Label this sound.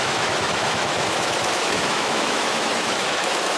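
machine gun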